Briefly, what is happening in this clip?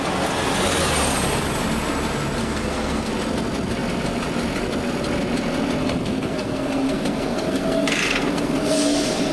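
1960 Standard streetcar (Bern series 621–630) running on its rails, heard from the driver's cab.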